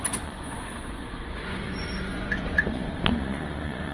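Volvo D12 12.1-litre straight-six diesel of a Volvo B12M bus idling steadily, heard from the driver's cab, with a few small clicks about two to three seconds in.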